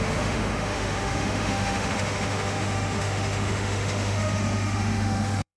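John Deere S785i combine harvester running steadily at work in wheat, a constant engine drone with a strong low hum; the sound cuts off abruptly near the end.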